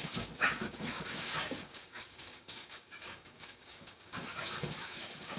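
Two dogs play-wrestling, growling and mouthing at each other in quick, uneven bursts with breathy noises between.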